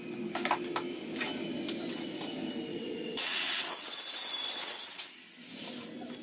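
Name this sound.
circular saw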